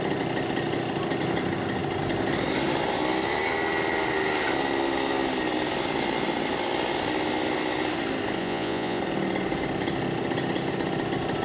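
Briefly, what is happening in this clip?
Bike motor running loudly and continuously, its pitch rising and falling several times as it is revved up and down.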